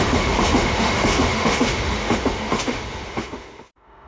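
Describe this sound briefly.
Open box wagons of a freight train passing at speed, wheels clattering over the rail joints in a fast run of clicks and knocks.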